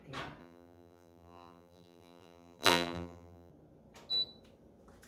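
Countertop toaster oven handled as a pan of biscuits comes out: small metal knocks of the pan sliding off the rack, then the oven door shutting with one loud, sharp clack about two and a half seconds in, followed a moment later by a short click with a brief high tone.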